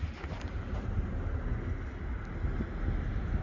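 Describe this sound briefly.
Steady outdoor road-traffic noise: a continuous hiss with a fluctuating low rumble, and a few faint clicks.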